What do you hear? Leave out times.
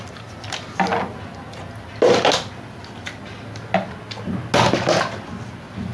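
A plastic water bottle flipped again and again, knocking hollowly as it strikes the Rubik's cube, the mat and the stone floor.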